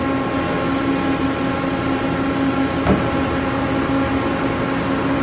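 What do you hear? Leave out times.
Mori Seiki ZL-35 CNC lathe powered up and idling with a steady hum made of several constant pitches.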